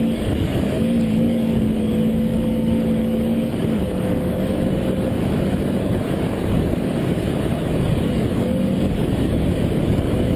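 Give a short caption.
Rally car engine running hard at high revs on a loose gravel road.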